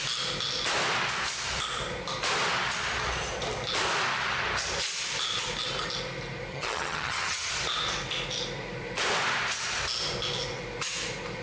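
Pump-action shotgun fired repeatedly, a loud shot about every one and a half to two seconds, each one echoing in an enclosed indoor range.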